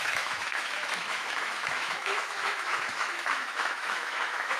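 Audience applauding, a steady clapping.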